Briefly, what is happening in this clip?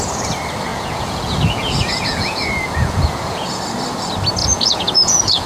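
Dunnock singing.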